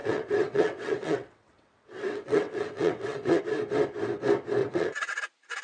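Japanese ryoba pull saw cutting with its rip-tooth edge along the grain down a tenon cheek, in quick, even back-and-forth strokes. The strokes stop briefly about a second in, then carry on; a second before the end the sawing turns thinner and higher, with a brief dropout.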